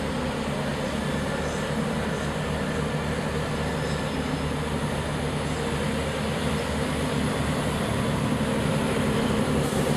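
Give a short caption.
Class 158 diesel multiple unit's underfloor diesel engines running as the train moves past close by.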